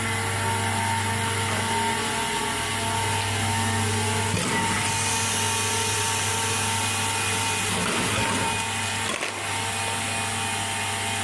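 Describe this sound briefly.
Freshly overhauled Bizerba GLM-I weigh-price labeller running, its conveyor belt drives giving a steady mechanical hum that starts abruptly. A few sharp clicks from the mechanism come through now and then.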